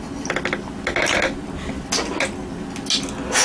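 Close-miked eating sounds of chocolate cake: a few short clusters of quick, sharp clicks. A louder, longer sucking sound starts at the very end as a small cake plate is lifted to the mouth.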